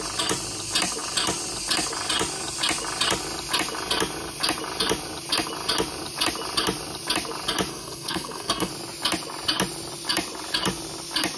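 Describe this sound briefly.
Large model mill steam engine running on compressed air.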